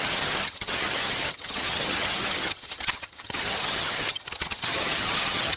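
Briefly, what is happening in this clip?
Heat gun blowing a steady rush of hot air onto a Kydex plastic strip to soften it for bending.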